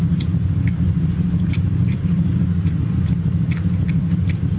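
A loud, steady low droning hum, with scattered small clicks and smacks of someone eating rice by hand and chewing.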